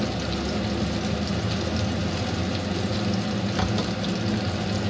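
Eggs with chopped garlic frying in shallow oil in a small nonstick pan: a steady crackling sizzle with scattered pops, over a steady low hum.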